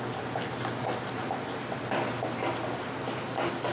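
Wooden spoon stirring thick risotto in a metal saucepan, scraping and knocking against the pot in irregular soft clicks and taps, over a steady low hum.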